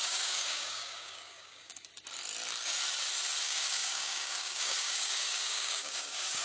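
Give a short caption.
Glority electric hammer drill with a chisel bit pounding into a concrete fence post footing, breaking it apart. It runs in several long bursts with short pauses, the motor pitch gliding as it starts and stops, and one longer stop before a final burst.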